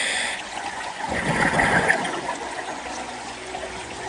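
Scuba diver breathing through a regulator underwater. A hiss of inhaling ends about half a second in, then a loud gurgling rush of exhaled bubbles follows for about a second.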